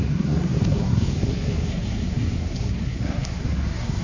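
A motor vehicle's engine running steadily at low speed, a loud low engine sound that eases off near the end.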